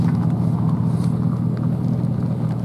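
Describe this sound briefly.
An engine running steadily, a low even hum that holds one pitch, with a few faint ticks over it.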